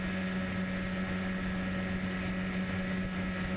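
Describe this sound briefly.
1991 Johnson 9.9 hp two-stroke outboard motor running at a steady, unchanging speed, driving a small aluminium boat along on the plane.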